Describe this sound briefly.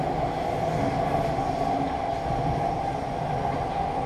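A Kawasaki–CRRC Qingdao Sifang C151A MRT train running at speed, heard from inside the carriage: a steady rumble of wheels on rail with a constant whine.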